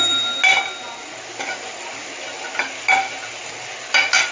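Slotted metal spatula clinking and scraping against a plate and a kadai as fried chicken pieces are pushed into the vegetables: a sharp ringing clink at the start and a knock just after, then a few light knocks of stirring.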